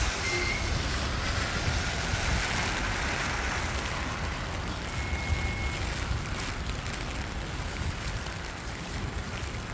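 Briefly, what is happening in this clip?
City traffic on rain-soaked streets: a steady hiss of wet road noise under a low rumble of engines.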